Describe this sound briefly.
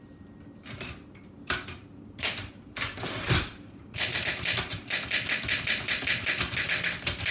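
Speed typing on a 1900 Densmore No. 4 typewriter.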